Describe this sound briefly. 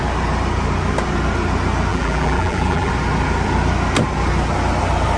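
Caterpillar 420E backhoe's diesel engine running steadily, heard from inside the cab.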